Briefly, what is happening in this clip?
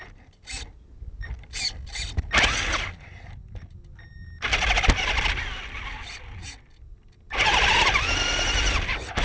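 RC car driven on asphalt, heard through a camera mounted on the car: its motor whine rises in pitch as it speeds up, over rough tyre and road noise.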